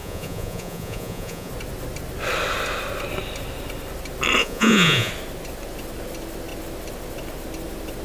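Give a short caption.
Car engine heard from inside the cabin, idling quietly while the car waits at an intersection.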